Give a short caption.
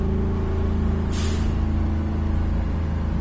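Subway car standing still: steady low hum of its onboard equipment.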